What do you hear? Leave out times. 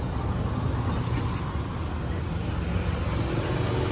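Road traffic passing steadily.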